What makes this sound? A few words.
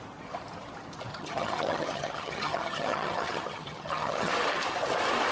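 pool water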